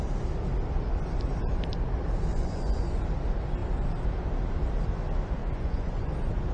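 Steady low rumbling room noise of a large hall, even throughout, with no engine running and no voices.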